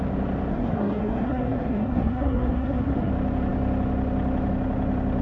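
John Deere compact tractor's diesel engine running at a steady speed while it drags a rear blade through soil.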